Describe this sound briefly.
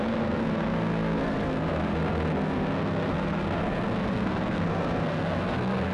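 Quadcopter's electric motors and propellers whining loudly, heard close up from the camera on the craft, the pitch drifting up and down as the throttle changes.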